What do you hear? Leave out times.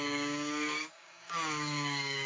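Handheld rotary tool with a carving burr grinding down a wooden block. A softer grinding hiss comes first.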